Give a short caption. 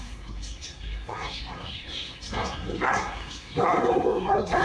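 White domestic geese honking repeatedly in short calls.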